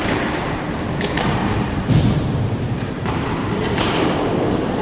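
Ice hockey rink sounds: short sharp scrapes of skates on the ice about once a second over a steady hall noise, and a heavy thump about two seconds in.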